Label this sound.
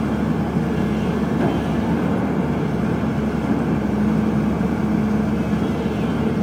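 excavator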